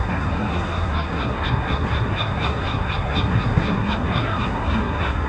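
A bird calling in a fast run of short, high chirps, about four a second, that stops about five seconds in, over a steady low hum.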